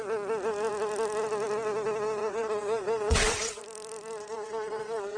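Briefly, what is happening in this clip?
A flying insect buzzing: a steady buzz whose pitch wavers up and down as it flies about, starting just after silence.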